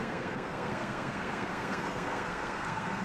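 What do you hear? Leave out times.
Steady, even noise of passing vehicles, with no sudden events.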